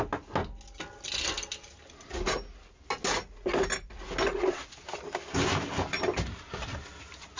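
Bicycle cassette being taken off a rear wheel: a run of metal clicks, clinks and short scrapes as the loosened lockring is unscrewed and the sprockets come off the freehub body.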